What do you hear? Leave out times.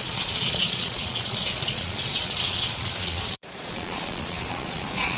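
Masala-coated fish pieces sizzling and crackling as they shallow-fry in hot oil in a kadai.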